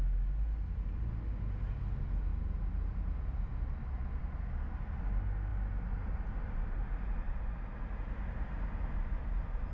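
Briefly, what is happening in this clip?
Car engine idling with a steady low hum while stopped at a light.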